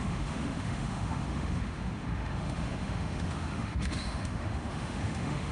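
Outdoor ballpark ambience, a steady low rumble, with one sharp knock about three and a half seconds in.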